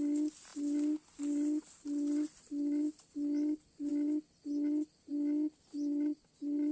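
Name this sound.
quail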